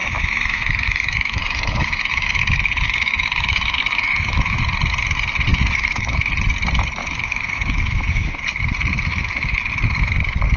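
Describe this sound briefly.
Wind buffeting the microphone in irregular gusts, over a steady high-pitched whine that runs throughout.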